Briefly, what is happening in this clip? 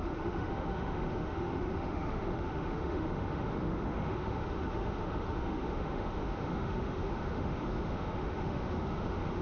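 Yamaha R15 M's single-cylinder engine running at a steady high pitch at sustained high speed, under heavy wind noise.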